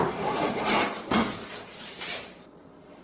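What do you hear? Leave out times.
A large poster board being handled and set up against the wall.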